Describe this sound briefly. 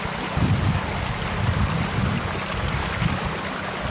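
Steady outdoor water noise with irregular low thuds.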